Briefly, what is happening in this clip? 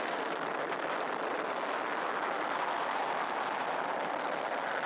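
Rocket engines at liftoff: a loud, steady, even rushing roar of exhaust noise that holds at one level throughout.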